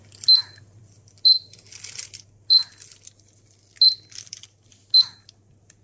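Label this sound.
dosimeter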